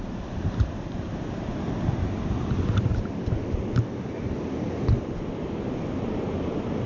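Whitewater river rapids rushing steadily, with a few faint knocks.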